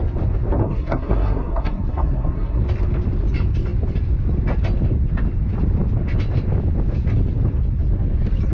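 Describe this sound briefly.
Wind buffeting an action-camera microphone on an open boat at sea, a steady low rumble with gusty knocks, and faint voices calling out now and then.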